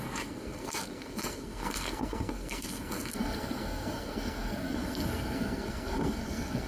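Footsteps crunching over loose creek-bed stones, with scattered knocks, the sharpest about two seconds in. Near the end, rustling and a knock as a coiled pump suction hose is hoisted onto the back.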